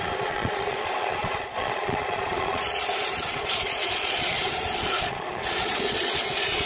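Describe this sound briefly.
Homemade wood lathe running with a steady motor hum while a hand-held turning tool cuts the spinning wood blank.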